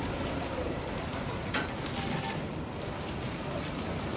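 Freight hopper wagons rolling slowly past: a steady rumble and rattle of steel wheels on the rails, with a sharp knock a little over one and a half seconds in.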